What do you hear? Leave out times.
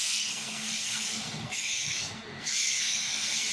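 Loud hissing of air around a train, in long stretches that break off abruptly a couple of times, over a low steady hum.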